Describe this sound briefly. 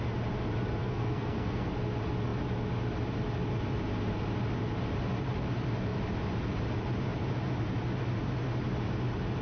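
Air Tractor 802's turboprop engine and propeller running steadily in flight, heard inside the cockpit as a loud, even drone with a strong low hum.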